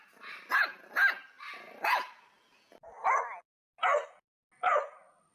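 Dog barking repeatedly, about eight short barks, closer together in the first half and more spaced out after.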